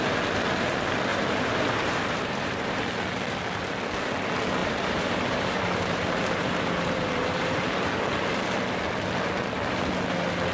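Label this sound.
rain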